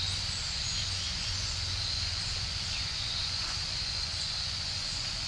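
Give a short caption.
Open-field outdoor ambience: a steady low rumble of wind buffeting the microphone, a constant high-pitched drone, and scattered faint bird chirps.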